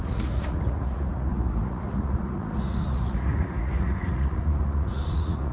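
Crickets chirping in a high, steady, fast-pulsing trill over a constant low rumble.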